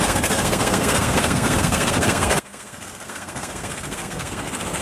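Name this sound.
steam locomotive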